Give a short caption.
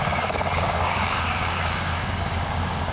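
Eurocopter AS532 Cougar helicopter hovering low, its main rotor beating steadily over the sound of its twin turbine engines, loud and even throughout.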